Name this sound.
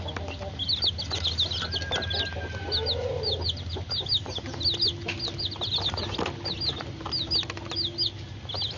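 chick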